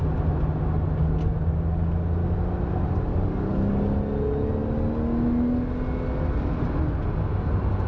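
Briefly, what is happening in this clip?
Porsche 911's flat-six engine heard from inside the cabin at speed: a steady low drone.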